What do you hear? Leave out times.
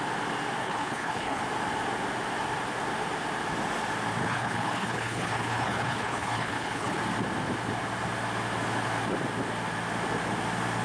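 Diesel engines of a CrossCountry Voyager diesel-electric train (a Class 220 and a Class 221 coupled) running alongside the platform, with a steady heavy rush of noise.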